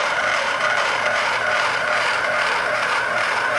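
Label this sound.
pipe beveller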